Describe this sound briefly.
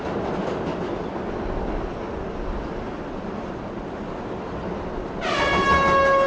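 A train's horn blowing long single-pitched blasts.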